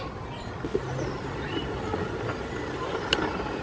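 Steady low background rumble with faint bird chirps and a few sharp clicks.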